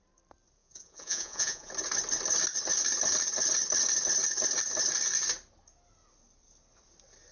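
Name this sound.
sewing machine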